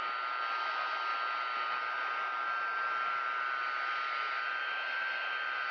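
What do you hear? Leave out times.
Pratt & Whitney JT9D-7 turbofan engines of a Boeing 747-200 running steadily: a continuous rushing jet noise with a steady high whine of several close tones, swelling only slightly.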